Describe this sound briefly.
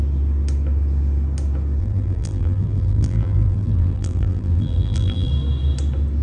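Steady low hum of a running Isuzu 8 kVA diesel generator.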